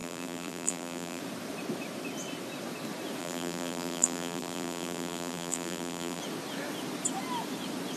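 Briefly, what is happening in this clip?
Outdoor wilderness ambience.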